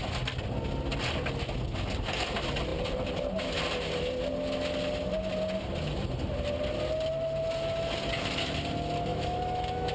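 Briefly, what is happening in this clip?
Rally car engine under hard acceleration on a gravel road, heard inside the cabin: its pitch climbs through each gear and drops at each shift, over a steady rush of tyre and gravel noise.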